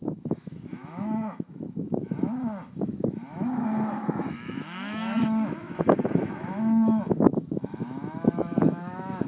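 Cattle mooing again and again, a run of long calls that rise and fall in pitch, some overlapping one another.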